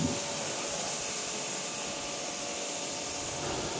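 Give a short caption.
Kärcher 140-bar electric pressure washer running, its pump motor whining steadily under the hiss of the water jet spraying from the lance onto the car.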